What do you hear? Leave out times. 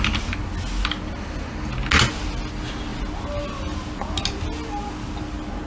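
Computer keyboard typing in two quick runs of keystrokes.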